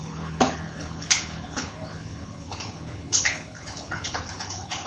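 Irregular short, sharp clicks and taps, about a dozen, the loudest about half a second in, over a low background hum that fades at the start.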